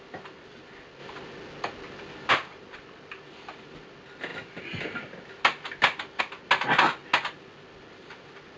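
Scattered sharp clicks and knocks, the first loud one about two and a half seconds in, then a quick cluster of louder knocks between about five and a half and seven and a half seconds, over a faint steady hum.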